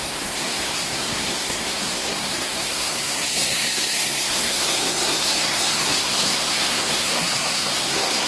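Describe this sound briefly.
Small waterfall splashing down a stepped rock face.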